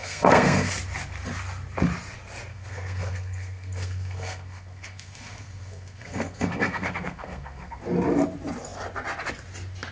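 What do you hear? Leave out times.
A roll of leather is unrolled and handled on a wooden workbench.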